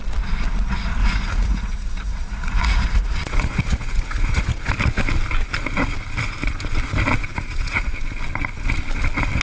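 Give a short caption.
Mountain bike riding over a rocky trail, heard through an action camera: a low wind rumble on the microphone with constant rattling and clattering of the tyres and bike over stones.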